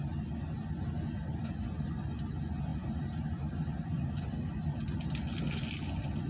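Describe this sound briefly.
Steady low hum of a car engine idling, heard inside the cabin, with scattered small clicks and crackles from a plastic sushi pack being handled and food being eaten.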